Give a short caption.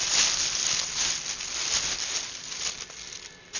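Plastic shopping bag rustling and crinkling in uneven swells as a box is pulled out of it.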